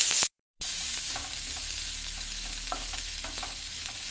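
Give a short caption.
Chopped onions sizzling in hot olive oil in a nonstick frying pan, with a spatula scraping and stirring through them.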